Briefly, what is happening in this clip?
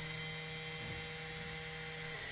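Heatsink cooling fan on a Flyingbear Ghost 4 3D printer's hotend, a cheap sleeve-bearing fan, running with a loud high whine and a low buzz. This is the rattle of a failing sleeve-bearing fan that no longer moves enough air to cool the heatsink.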